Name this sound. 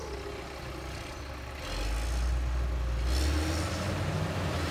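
motor grader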